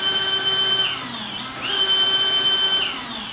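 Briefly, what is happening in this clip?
Cordless drill turning a long extension rod that drives the screw of a wooden scissor lift, running steadily.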